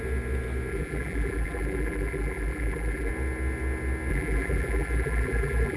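Steady mechanical hum of aquarium water-circulation equipment (pump or powerhead) heard through the water by a submerged camera, with a low throb pulsing about five times a second. A brief knock comes right at the end.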